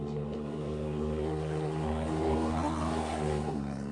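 Go-kart engine running and getting louder as the kart approaches, then dropping in pitch as it passes, about three and a half seconds in.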